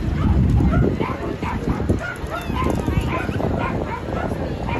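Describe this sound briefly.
Several dogs barking and yapping in short, scattered calls over a steady low background.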